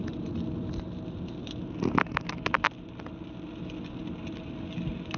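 Steady road and engine noise heard inside a car driving on a wet road, with a quick run of sharp clicks about two seconds in and a few single clicks elsewhere.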